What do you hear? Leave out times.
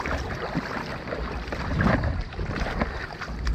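Creek water splashing and flowing.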